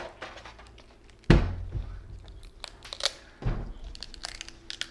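Boiled king crab leg shells being cracked and pulled apart by hand: a run of sharp crackling and crunching, with two dull thumps, one about one and a half seconds in and another near four seconds.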